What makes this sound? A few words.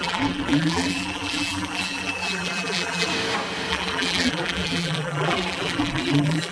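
forklift engine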